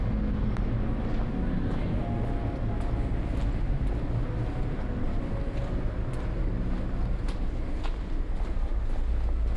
"Saturday market and plastic waste in the time of COVID19", Soundwalk
Chapter XXXIII of Ascolto il tuo cuore, città. I listen to your heart, city
Saturday April 4th 2020. Shopping in open market of Piazza Madama Cristina, including discard of plastic waste, twenty five days after emergency disposition due to the epidemic of COVID19.
Start at 3:52 p.m. end at 4:21 p.m. duration of recording 29'09''
The entire path is associated with a synchronized GPS track recorded in the (kml, gpx, kmz) files downloadable here: